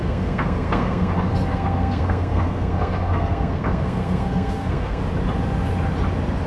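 Low, steady engine drone of a large container ship under way, with a few faint clicks and short high tones over it.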